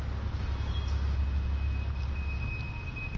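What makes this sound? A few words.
wind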